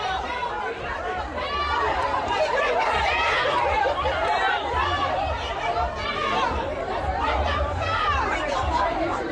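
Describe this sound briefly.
A crowd of people talking and calling out over one another, over a low rumble.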